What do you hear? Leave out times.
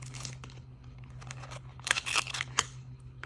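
Toy blind-bag packaging being torn open and crinkled by hand, in several longer bursts, with scattered sharp clicks and taps from handling the packages. A steady low hum runs underneath.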